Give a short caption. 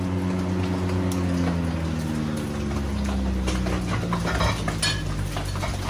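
Oil sizzling and bubbling in a wide pan of rice cooked with fish, with clinks and scrapes of a metal ladle against the pan.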